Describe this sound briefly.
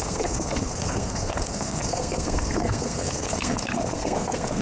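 Brush being rustled and footsteps on a dry dirt trail as branches and leaf litter are pushed aside: a run of quick small crackles and scrapes over a steady high hiss.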